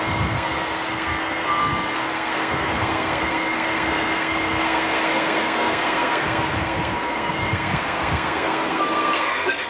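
Steady running noise aboard a ship underway at sea: a rushing drone with a constant whine, and wind buffeting the microphone in low gusts. The level drops suddenly near the end.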